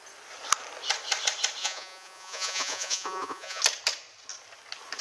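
A run of sharp, irregular clicks and snaps, some alone and some in quick clusters. The loudest come about three-quarters of a second in and just before four seconds in.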